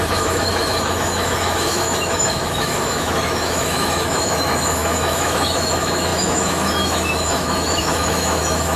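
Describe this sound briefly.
Zoomlion bulldozer at work pushing gravel: a steady low engine drone under high, steady squealing from its steel tracks.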